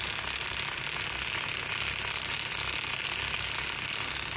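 Steady mechanical rattling over a low hum from a hanging-basket cable ride running along its overhead cable.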